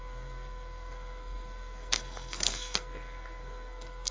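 Puffed-rice chocolate bar cracking: a short cluster of sharp cracks and crackles about two seconds in, and a single click near the end, over a steady electrical hum.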